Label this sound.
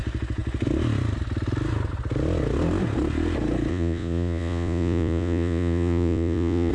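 dirt bike engine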